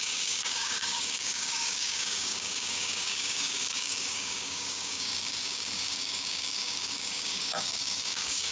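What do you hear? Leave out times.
Pieces of shark meat sizzling as they fry in a non-stick frying pan.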